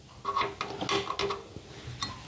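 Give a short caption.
A circuit board carrying aluminium heatsinks being set down, shifted and held on a sheet-metal UPS case while its mounting holes are marked: irregular light knocks, clinks and scrapes.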